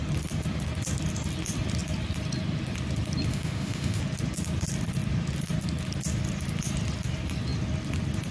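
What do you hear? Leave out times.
Wood campfire crackling, with sharp irregular pops and snaps from the burning logs over a low steady rush of flame.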